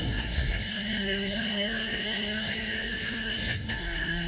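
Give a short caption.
Spec Racer Ford SRF3 race car's engine heard from the open cockpit under hard acceleration.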